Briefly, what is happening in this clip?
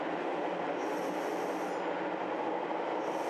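Nagoya Municipal Subway 7000-series train running through its tunnel, heard from inside the passenger car as a steady rumble of wheels on rail.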